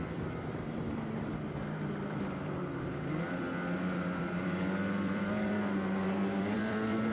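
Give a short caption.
Polaris Patriot 850 two-stroke twin snowmobile engine running steadily at trail speed. Its pitch holds even for long stretches.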